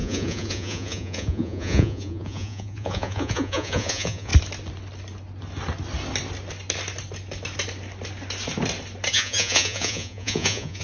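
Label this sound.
puppy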